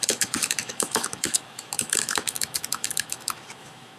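Typing on a computer keyboard: a quick, uneven run of key presses that thins out and stops about three and a half seconds in.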